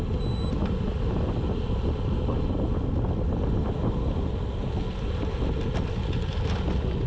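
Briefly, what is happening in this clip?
Wind rushing over the microphone of a handlebar-mounted camera on a road bike descending at speed: a steady, loud rush that holds without a break.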